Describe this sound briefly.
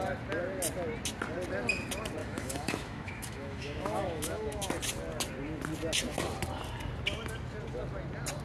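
Tennis balls knocking on a hard court and off strings: a few sharp single knocks.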